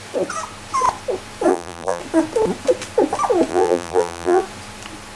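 Young puppies whimpering and squeaking in a quick run of short, high calls that stop about four and a half seconds in.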